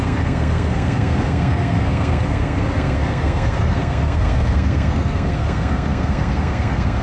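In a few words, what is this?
tractor engine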